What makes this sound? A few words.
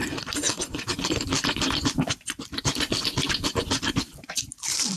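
chewing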